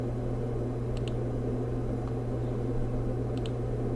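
Computer mouse clicking: two quick clicks at a time, once about a second in and again near the end, over a steady low electrical hum.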